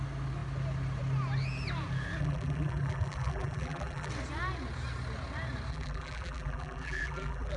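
Diesel engine of a John Deere tractor running steadily as it drives slowly past close by, a low hum that is strongest in the first three seconds, with people's voices chattering around it.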